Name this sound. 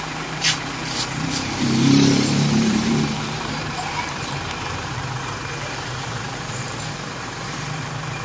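vehicle engine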